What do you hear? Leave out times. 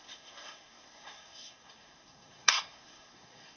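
Metal cutlery tapping and scraping against a mixing bowl: a run of light quick taps and scrapes.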